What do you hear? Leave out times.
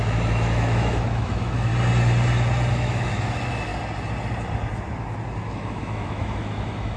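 Heavy diesel semi-trailer trucks (prime movers) driving past with their engines running.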